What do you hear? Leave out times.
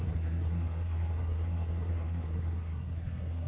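Corvette Z06's supercharged V8 idling steadily, a deep even burble.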